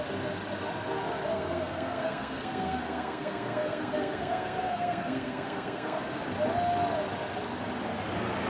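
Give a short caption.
Town street ambience: traffic noise with faint voices.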